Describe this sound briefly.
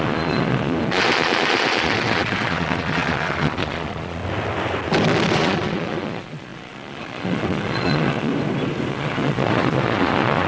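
Sustained machine-gun fire and other gunfire, a dense continuous clatter that changes abruptly at several points.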